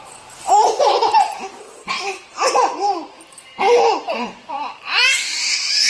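Baby laughing in four bouts of giggles with short breaths between, the last one longer and higher-pitched.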